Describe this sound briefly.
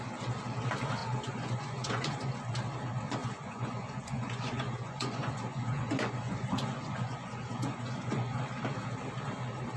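Wooden spoon stirring pork ribs in sauce in a saucepan, with irregular knocks and scrapes against the pot.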